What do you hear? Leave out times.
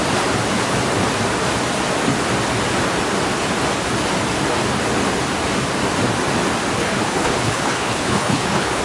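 Steady rush of water pouring through the millrace beneath the mill's wooden waterwheel.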